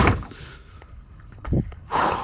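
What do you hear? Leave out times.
A heavy piece of scrap being handled and loaded.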